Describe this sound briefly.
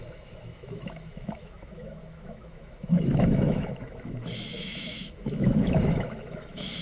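Scuba diver breathing through a regulator underwater, about eight breaths.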